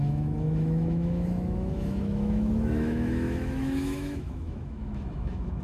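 Toyota Chaser's turbocharged 1JZ-GTE straight-six accelerating hard, its note rising steadily in pitch, with a hiss building over it in the last second or so. The engine note drops away about four and a half seconds in as the throttle comes off, then settles into a lower, steady hum.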